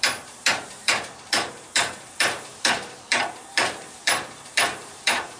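Hammer tapping a greased bushing into a big truck's leaf spring eye, metal on metal, in steady light strikes about two a second.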